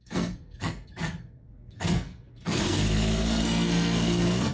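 Power drill driving a screw to fasten a TV wall-mount bracket to the wall. It gives four short trigger bursts, then a steady run of about two seconds at one pitch that stops sharply.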